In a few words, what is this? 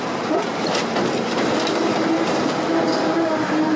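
tram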